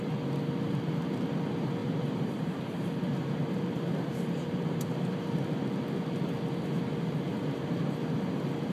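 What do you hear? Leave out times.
Cabin noise of an Airbus A320 on final approach: a steady rush of jet engines and airflow heard through the fuselage by the wing.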